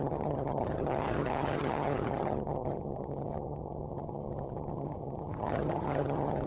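Pulsed-wave Doppler audio from an obstetric ultrasound machine sampling the fetus: a loud, rough whooshing noise that swells in a couple of gusts.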